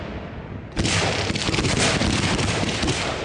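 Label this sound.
fireworks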